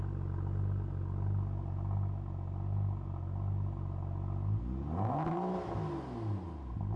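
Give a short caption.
BMW 135i's turbocharged 3.0-litre straight-six idling through a newly fitted Berk Technology full-race catback exhaust.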